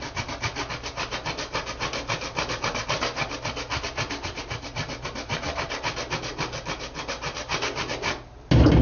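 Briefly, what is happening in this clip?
A bar of laundry soap being grated on a metal box grater.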